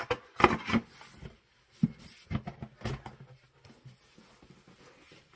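Irregular knocks, taps and rubbing as a box and its contents are handled and moved about, the busiest clatter in the first second and a few more knocks a couple of seconds in.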